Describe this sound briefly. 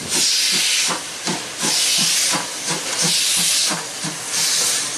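Steam locomotive starting away.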